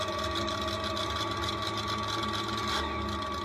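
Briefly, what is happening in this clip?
Demolition derby truck's engine idling steadily, heard from inside the stripped cab, with a steady high whine over it.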